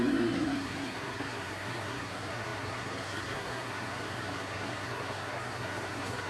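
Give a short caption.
A freight train hauled by an ÖBB electric locomotive runs through the station, its steady hum joined by an electric whine that rises, falls and rises again.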